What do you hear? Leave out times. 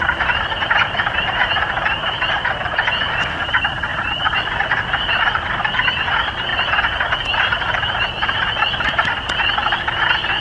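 Wood frogs calling in a dense chorus, many overlapping calls with no break. It is the males' spring breeding chorus.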